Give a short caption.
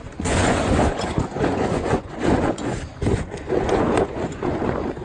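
Rustling and crinkling of stiff stuff sacks and backpack fabric as a gear pod is pushed down into a roll-top pack, with scattered light scrapes and knocks.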